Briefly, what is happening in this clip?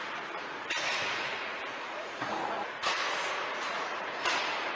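Ice hockey play in an echoing rink.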